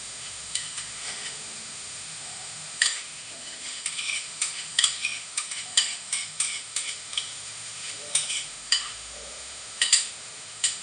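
Spatula stirring and folding thick sponge-cake batter in a metal mixing bowl, with an irregular run of sharp clicks and taps as a spoon scrapes out a small ceramic bowl and utensils knock against the bowls. The batter is being folded after the oil goes in.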